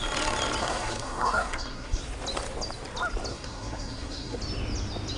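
A goose honking in the first second or two, followed by small birds chirping.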